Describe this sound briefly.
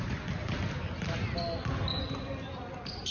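A basketball bouncing on a hardwood gym floor during play, amid players' and spectators' voices calling out across a large gym.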